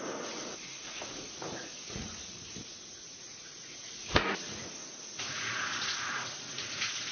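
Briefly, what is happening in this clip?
A door latch clicks.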